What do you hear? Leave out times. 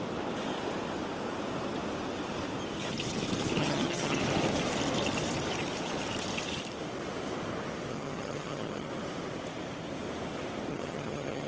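Sea water washing on the shore: a steady rush of small waves.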